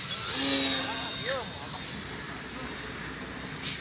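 Electric RC trainer airplane in flight: the high whine of its small electric motor and propeller steps up in pitch about half a second in as the throttle opens, then holds with slight wavers as the plane climbs.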